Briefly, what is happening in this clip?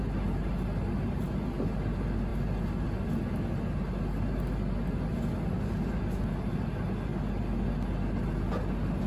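A steady low background hum, like running machinery.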